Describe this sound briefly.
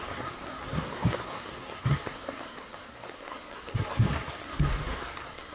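Heavy tropical downpour, rain hissing steadily on the ground, palm leaves and river surface.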